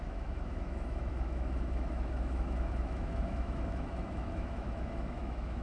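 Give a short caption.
DB class 261 (Voith Gravita 10 BB) diesel-hydraulic shunting locomotive running light past at close range.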